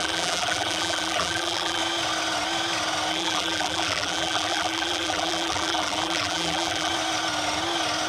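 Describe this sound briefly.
INGCO CIDLI20025 20 V cordless drill in drill mode, running steadily under load as a 35 mm Forstner bit bores through two-inch timber. The motor holds a steady whine with a slight wobble in pitch and does not stall at speed 2.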